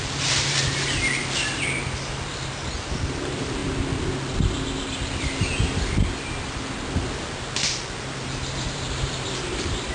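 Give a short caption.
Leafy branches rustling, with sharp cracks of twigs now and then, as someone works on a brush lean-to shelter.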